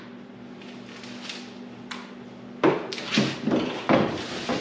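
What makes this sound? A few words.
power drill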